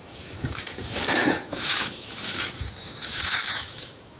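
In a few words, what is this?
forest floor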